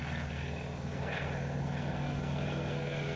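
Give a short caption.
Biplane's piston engine and propeller droning steadily in flight, growing slightly louder.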